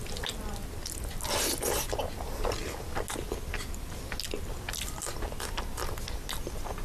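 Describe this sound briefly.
Close-miked sounds of a person eating rice and curry: chewing and biting.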